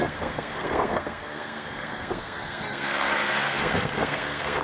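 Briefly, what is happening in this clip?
Model helicopter with a diamond rotor head in flight: a steady high whine over the rotor noise.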